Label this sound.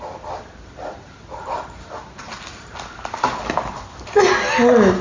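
timer alarm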